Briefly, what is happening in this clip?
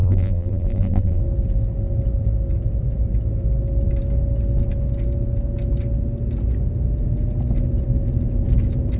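Car running slowly along a rough narrow lane, heard from inside the cabin: steady engine and tyre noise with small rattles and knocks.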